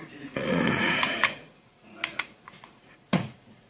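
Light clicks and a knock from a handheld paint thickness gauge being handled and set against a car door's paintwork, with a brief breathy vocal sound near the start.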